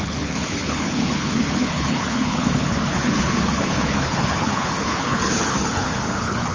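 Low rumble of a distant engine, swelling about one and a half seconds in and easing off, over a steady high-pitched insect whine.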